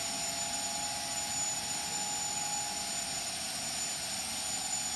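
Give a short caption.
A Mikrosan conical twin-screw extrusion line running steadily while it produces wood-plastic composite deck profile. Its motors, pumps and calibration unit make an even hiss with a steady mid-pitched whine and a thin high tone on top.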